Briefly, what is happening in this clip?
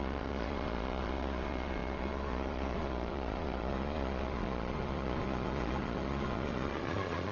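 Compact tractor engine running steadily under load, driving a Woodland Mills WG24 PTO stump grinder's 24-inch cutting wheel as it grinds into a stump.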